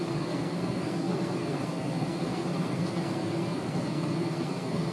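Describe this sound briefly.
Steady cabin noise of a jetliner taxiing.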